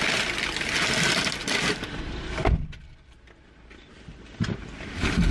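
Plastic shopping bags rustling and crackling as they are loaded into a car's back seat, ended by a single heavy thump of a car door shutting about two seconds in. After a short quiet stretch come small knocks and rustles as someone gets into the front seat near the end.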